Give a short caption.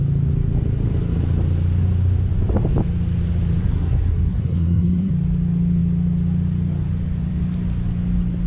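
Car engine and road noise heard from inside the cabin while driving slowly: a steady low rumble, with a few short thumps scattered through it.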